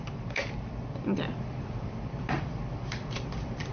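Small Lenormand cards being handled and shuffled by hand, giving a few sharp clicks and snaps among fainter ticks; the loudest snap comes a little past halfway.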